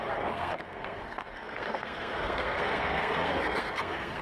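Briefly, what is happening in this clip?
Skateboard wheels rolling on concrete ramps and banks, a continuous rough rumble, with a few sharp clacks of the board hitting the ground.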